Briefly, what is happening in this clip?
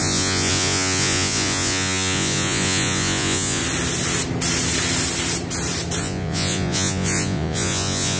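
Spray gun hissing steadily as it sprays gold paint. The hiss cuts out briefly many times as the trigger is let off.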